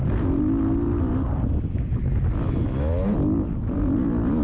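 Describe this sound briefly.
KTM motocross bike engine revving hard and dropping back again and again as the rider accelerates, shifts and rolls off around the track. Heavy wind buffets the helmet-mounted microphone underneath.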